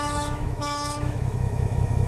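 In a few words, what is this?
freight train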